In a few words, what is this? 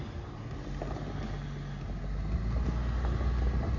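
jeep engine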